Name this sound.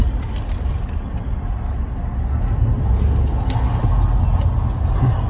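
car engine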